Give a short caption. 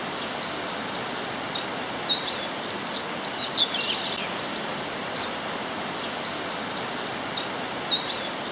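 Birdsong ambience over a steady hiss.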